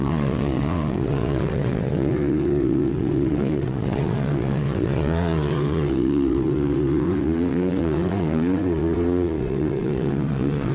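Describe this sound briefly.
1996 Honda XR100R's air-cooled four-stroke single-cylinder engine, ridden hard: it revs up and drops back again and again as the rider accelerates out of corners and over jumps.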